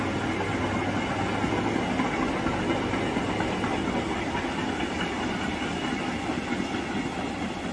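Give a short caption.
Freight train wagons rolling past on the rails: a steady rumble of wheels on track.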